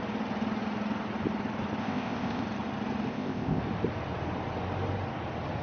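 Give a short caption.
Small 2.5 hp outboard motor running steadily.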